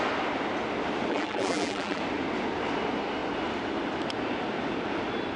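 R46 subway train pulling away down the tunnel: a steady, echoing running noise of steel wheels on rail, with a faint high wheel squeal in the middle.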